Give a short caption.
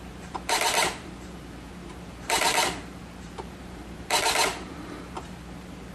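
Sony A77 II camera's shutter firing in high-speed continuous drive.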